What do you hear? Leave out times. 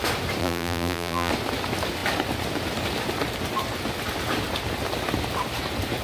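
Light rain falling on foliage: a steady hiss with scattered sharper drips.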